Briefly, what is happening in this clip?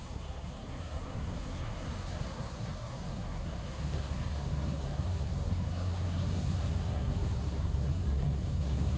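A Griffon 12000TD hovercraft running its ducted propellers and lift fans as it comes ashore.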